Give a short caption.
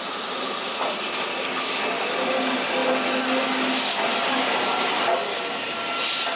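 Steam locomotives at speed heard from an open carriage window, with LNER A3 Flying Scotsman 4472 working alongside.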